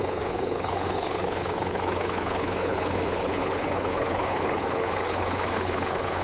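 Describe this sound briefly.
Rotor and turbine noise of a large military helicopter coming in low to land.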